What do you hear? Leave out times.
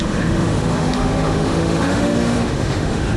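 Street traffic noise.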